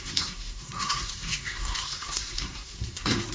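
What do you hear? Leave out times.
Hot water poured in a stream from a metal kettle into a bowl of dried wood-ear mushrooms to soak them.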